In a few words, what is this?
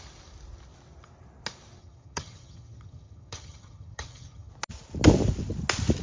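spring water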